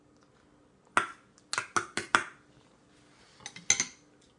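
Spoon clinking and scraping against a stainless-steel bowl: a quick run of about five sharp clinks, then three more near the end.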